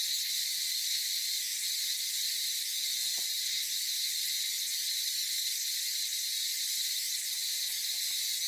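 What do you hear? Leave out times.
Steady, unbroken high-pitched drone of an insect chorus, with a couple of faint ticks.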